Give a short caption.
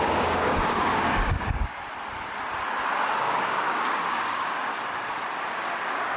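Outdoor road traffic noise.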